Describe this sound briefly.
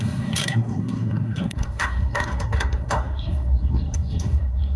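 Ratchet wrench clicking in short runs, with scattered light metallic clicks and taps, as the mounting bolts of a new EGR valve are tightened down.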